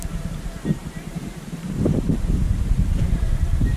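Steady low rumble of a yacht under way, with wind buffeting the microphone and growing louder about halfway through; a faint brief voice is heard about two seconds in.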